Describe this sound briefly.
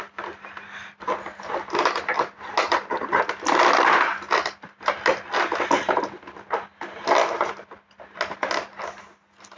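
Cardboard box and plastic packaging being handled as a toy blaster is worked out of it: irregular bursts of rustling and scraping with scattered clicks, broken by short pauses.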